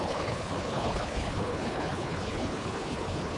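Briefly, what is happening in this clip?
Steady rushing of creek water, an even hiss with no breaks.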